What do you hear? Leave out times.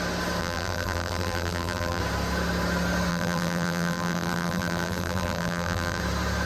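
Small three-cylinder engine of a 1997 Suzuki Carry DD51T kei truck idling steadily.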